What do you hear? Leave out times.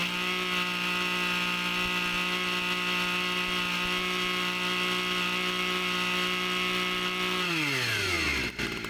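Kioritz (Echo) 26 cc two-stroke backpack brush cutter engine, running free with no load.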